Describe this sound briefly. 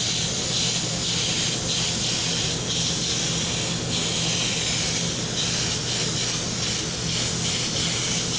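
Gravity-feed airbrush with a 0.5 mm fluid nozzle spraying a coat of flake paint: a couple of short puffs of air.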